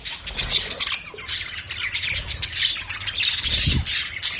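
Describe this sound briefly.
A flock of budgerigars chattering and squawking, a dense stream of quick calls with no pause. A few low thumps come through now and then.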